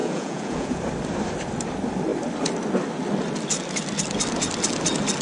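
Steady wind and sea noise on an open breakwater, with a quick, even run of light ticks from about four seconds in to near the end.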